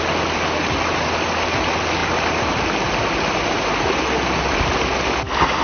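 Shallow creek water running steadily over rocks, with a brief break near the end.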